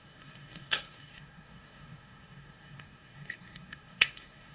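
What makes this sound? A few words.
glitter, spatula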